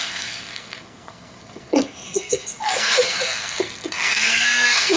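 Battery-powered de-matting comb buzzing as its small cutting blades run through a dog's long fur, the pitch bending as it drags. It buzzes at the start, stops about half a second in, and runs again for about two seconds from around two and a half seconds in.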